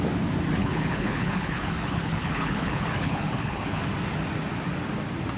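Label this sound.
vehicle engine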